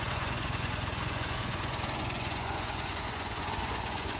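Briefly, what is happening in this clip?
Rice harvester engine running steadily and slowly growing louder.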